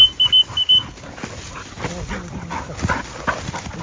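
A dog panting close by, with three short, evenly spaced high notes in the first second: a call like a common quail's.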